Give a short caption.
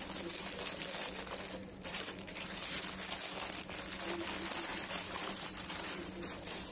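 Packaging rustling and crinkling as a boxed bangle set is opened and unwrapped, with small clinks and taps throughout.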